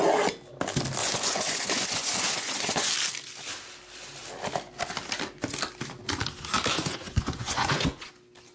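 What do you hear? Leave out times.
Plastic shrink-wrap on a trading-card box being cut and torn off.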